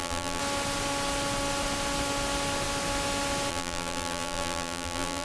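Steady electrical hum of a few fixed pitched tones over a faint even hiss, unchanging throughout, with no other sounds.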